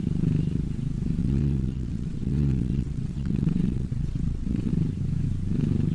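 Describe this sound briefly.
Cat purring, a low, steady purr that runs on without a break.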